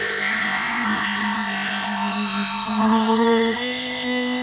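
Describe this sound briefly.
Compact trim router running at high speed, its whine dropping in pitch as the bit bites into the pine and rising again as the load eases.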